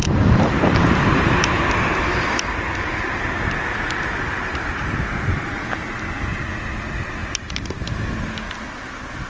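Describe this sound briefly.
A motor vehicle passing.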